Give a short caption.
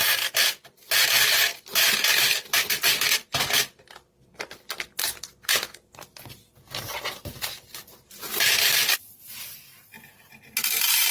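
Plastic beads poured from a plastic bag into a clear acrylic drawer, clattering and clicking among the other beads.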